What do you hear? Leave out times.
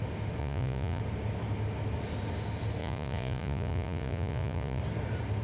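Cummins ISL9 diesel engine of a 2011 NABI 40-foot transit bus running steadily, heard from inside the bus.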